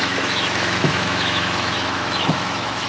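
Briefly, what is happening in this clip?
Sports car engine idling steadily, with a few faint knocks and clicks over the top.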